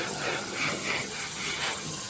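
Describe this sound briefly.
Compressed-air gravity-feed paint spray gun hissing steadily as it sprays paint onto a bicycle frame.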